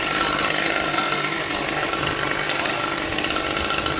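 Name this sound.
chainsaw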